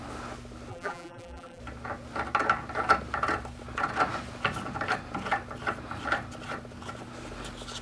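Small metal clicks and scrapes in short irregular runs as a handle is screwed into a drill press's speed-adjustment lever by hand, with a tool turning against the metal parts. A faint steady hum lies underneath.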